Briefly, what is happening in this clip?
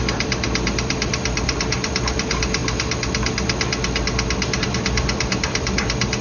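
Powered-on cassette deck running with a rapid, even mechanical ticking over a steady hum.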